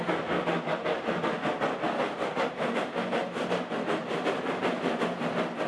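Lambton Tank No.29, an 0-6-2 tank steam locomotive, chuffing hard as it hauls a train of goods wagons. Its exhaust beats come in a rapid, even rhythm.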